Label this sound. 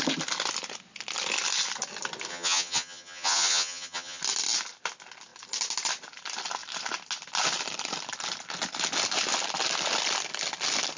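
plastic wrapper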